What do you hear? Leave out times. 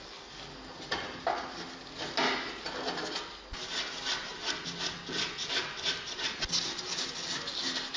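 A steel wrench clinking and scraping on rusted nuts as they are turned loose on the bolts of a rusty steel smoker body.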